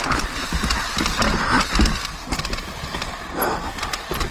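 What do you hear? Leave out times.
A mountain bike riding down a rough dirt and rock trail: tyres rolling and scrabbling over dirt, roots and rock, with many knocks and rattles from the bike over the bumps.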